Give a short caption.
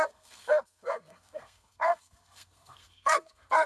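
German Shepherd barking in quick runs of two to four barks, repeated again and again with short pauses in between.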